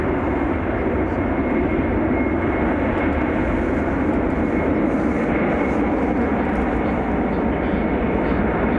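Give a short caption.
Jet engines of a heavy cargo airliner running, a steady loud rushing rumble with a thin high tone held over it.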